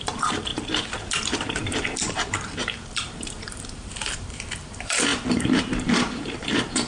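Close-miked chewing of loaded shrimp nachos: tortilla chips crackling and crunching in the mouth, with a louder crunchy bite about four and a half seconds in.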